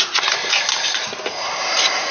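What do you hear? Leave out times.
Irregular clicks, knocks and rubbing from a gloved hand working against a porcelain toilet tank and its braided steel supply line, with a few sharper knocks among them.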